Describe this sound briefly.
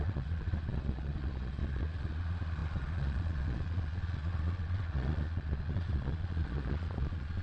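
Honda CB500X parallel-twin engine running steadily while riding, with wind rushing over the microphone.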